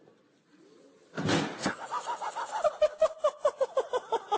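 A thump as a person falls off a hoverboard onto a tile floor, about one and a half seconds in, followed by a run of high-pitched laughter, about five short bursts a second.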